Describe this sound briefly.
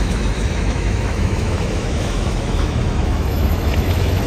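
City street ambience on a walk: a steady low rumble with an even hiss above it.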